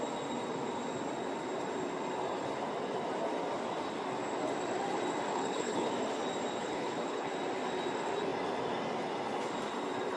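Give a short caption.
Siemens NF8 Combino low-floor tram running on its rails.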